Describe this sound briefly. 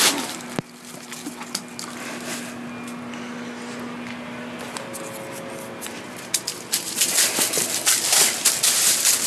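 Dry fallen leaves rustling and crunching in repeated bursts as a German Shepherd dog runs and pounces through them, with quieter gaps between.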